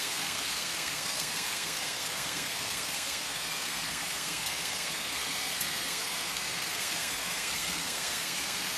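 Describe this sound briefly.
Steady rain falling, a soft even hiss with a few faint drop ticks and no thunder.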